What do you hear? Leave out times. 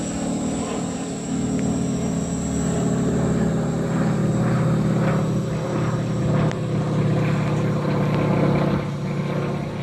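Multirotor parcel-delivery drone taking off and climbing.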